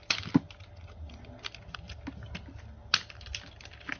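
Plastic wire-harness connectors being worked loose and pulled off a rice cooker's circuit board: a few scattered sharp clicks and plastic rattles, the loudest about a third of a second in and another about three seconds in.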